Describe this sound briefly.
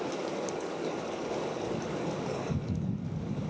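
Steady rain falling on a corrugated metal roof, an even hiss of countless drops.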